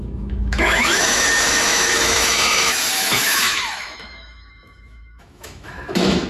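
Circular saw spinning up and cutting through a wooden board for about two seconds, then released and winding down with a falling whine. A single sharp knock follows near the end.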